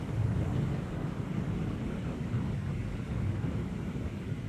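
Surf breaking steadily on a beach, mixed with wind buffeting the microphone, heard as a constant low rumble.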